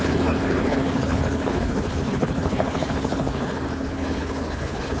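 Small Robinson piston helicopter flying low overhead. A steady engine hum sits under a fast, even chop from the rotor.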